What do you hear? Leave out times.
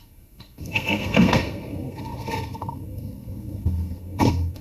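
Plastic blender cups and parts being handled and set down.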